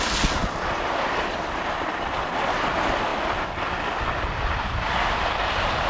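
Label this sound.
skiing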